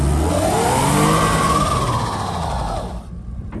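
Toyota SUV's engine revving up and back down over about three seconds while its wheels spin in deep snow, with a loud hiss of tyres and snow under it. The car is stuck on its belly.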